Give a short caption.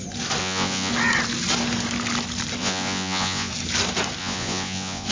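Hands crumbling dry sand-cement clumps: grainy crunching and crackling as the lumps break, with the soft hiss of powder pouring through the fingers.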